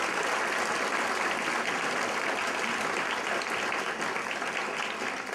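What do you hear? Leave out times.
Audience applauding, dense and steady.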